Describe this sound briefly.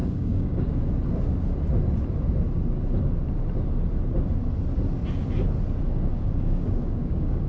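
A diesel railcar's engine runs under power with a steady drone.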